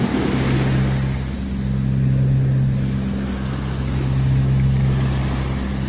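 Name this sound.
ocean waves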